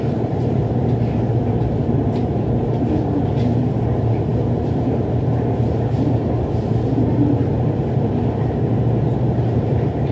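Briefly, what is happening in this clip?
Steady low hum of a stationary electric train waiting at a station.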